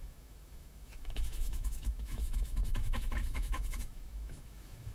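Cotton-gloved fingertip scratching the scratch-and-sniff panel of a trading card: a run of quick, quiet scratching strokes that starts about a second in and lasts about three seconds.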